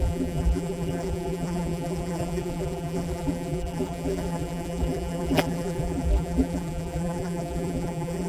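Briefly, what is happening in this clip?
Steady cabin noise of a Socata TBM 850 on its landing: the drone of its Pratt & Whitney PT6A turboprop and the rush of air, heard from inside the cockpit.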